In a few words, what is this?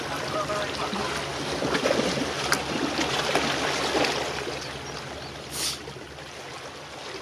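waves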